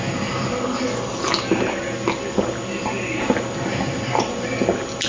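A person sipping water from a cup, with small wet mouth and swallowing sounds over a faint steady hum. A sharper click comes just before the end.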